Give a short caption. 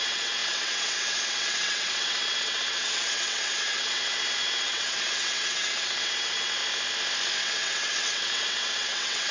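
Belt grinder running with a steady whine.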